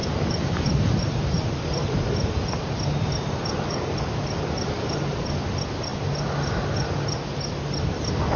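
An insect chirping: short, high, evenly spaced chirps, about three a second, over faint outdoor background noise.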